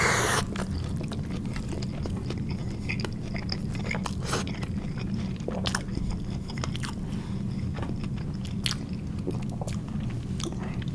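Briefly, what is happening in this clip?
Close-miked eating of a homemade bacon cheeseburger.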